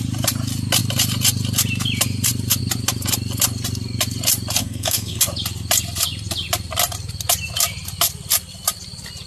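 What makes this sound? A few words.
cracks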